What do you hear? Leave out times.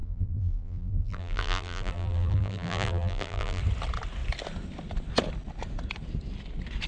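Wind rumbling on the microphone.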